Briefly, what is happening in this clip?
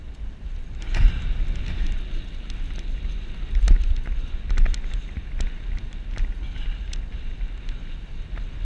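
Wind buffeting the camera's microphone during a fast ride along a dirt forest track, with the rumble of tyres over the ground and scattered rattling knocks from bumps.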